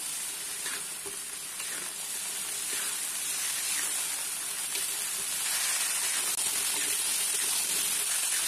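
Stir-fry of baby corn, meatballs and tempeh sizzling in a wok over a raised flame. The sizzle grows louder about five and a half seconds in as a spatula stirs the ingredients.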